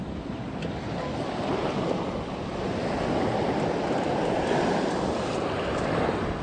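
Small waves washing up onto a sandy beach at the shoreline, a steady surf rush that swells a little past the middle, with wind buffeting the microphone.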